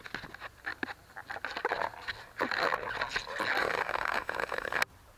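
Handling noise on a model plane's onboard camera: hands gripping and rubbing the airframe right by the microphone, an irregular run of scrapes and clicks, thickest in the second half and ending with a sharp click about four and a half seconds in.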